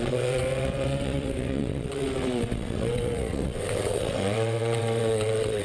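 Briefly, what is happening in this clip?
Pit bike's single-cylinder four-stroke engine at racing speed, heard onboard: the engine note drops each time the throttle is closed for a corner and climbs again as the bike accelerates out, over and over.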